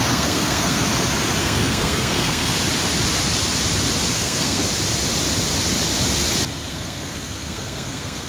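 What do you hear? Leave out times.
Steady rushing roar of running water, like a waterfall or fast stream.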